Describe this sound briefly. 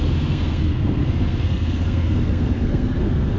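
An engine running steadily, with wind rushing over the microphone.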